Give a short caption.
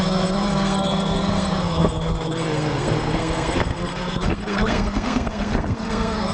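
Quadcopter's electric motors and propellers running in flight, a loud steady buzzing hum whose pitch sags and rises as the throttle changes.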